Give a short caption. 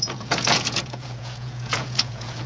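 Vehicle engine running with a steady low hum, under a scatter of irregular taps and knocks.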